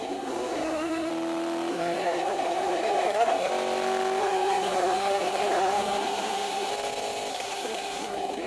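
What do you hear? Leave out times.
Ford 289 Windsor V8 of a 1964 Mustang race car, heard from inside the cabin, running hard on track.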